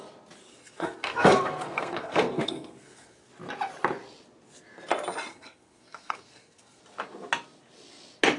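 Hammer blows through a wooden block on the end housing of a 3 HP table saw motor, knocking it loose: scattered knocks with metallic clanks, then a quick run of about five strikes near the end, after which the housing comes free.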